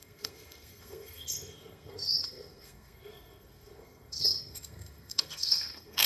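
A small bird chirping over and over in short chirps that fall in pitch. Around them are a few sharp metallic clicks and taps from handling the exhaust hardware, the loudest a cluster near the end.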